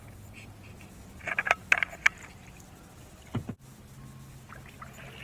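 A small boat's motor running with a steady low hum, with a few sharp clicks and knocks about one and a half to two seconds in. The hum breaks off abruptly about two-thirds of the way through and comes back slightly steadier.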